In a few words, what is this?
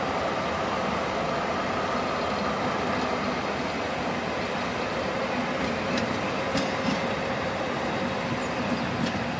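diesel locomotive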